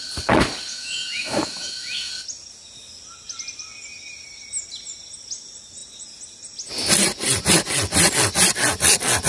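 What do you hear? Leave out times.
Machete work on bamboo.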